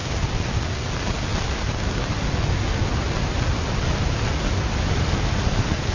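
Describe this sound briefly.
Steady wind noise on the microphone: an even rushing hiss over a heavy low rumble, with no distinct calls.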